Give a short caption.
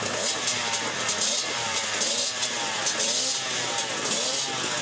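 Several enduro dirt-bike engines idling and revving at a start line, the throttle blipped again and again so the pitch sweeps up and down. Later, motorcycles ride the dirt track, engine pitch rising as they accelerate, with a couple of short dips at gear changes.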